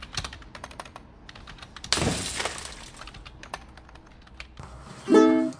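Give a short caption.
Computer keyboards being typed on, a fast irregular clicking.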